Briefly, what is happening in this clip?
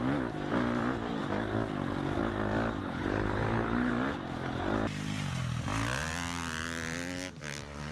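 Dirt bike engines revving on trail rides, the engine note rising and falling with the throttle. The sound changes abruptly several times as the shots cut.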